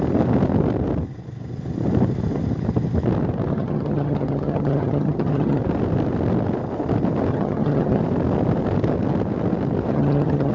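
Wind buffeting the microphone: a loud, rumbling rush that drops briefly about a second in.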